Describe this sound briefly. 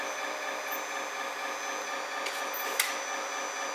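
RC truck sound module playing a steady diesel engine idle.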